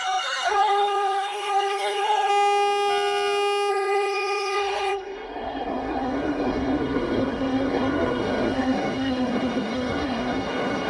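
LE5100 (060-EA) electric locomotive sounding a long multi-tone horn blast for about six seconds, its chord shifting about half a second in, then stopping abruptly. Then the container freight train passes with a steady rumble and rush of wheels on rail.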